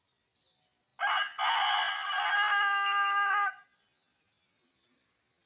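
Rooster crowing once: a short opening note just over half a second in, then a long held call lasting about two seconds.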